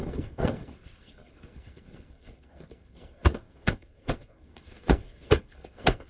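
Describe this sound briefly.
Bedding being handled as a bed is made.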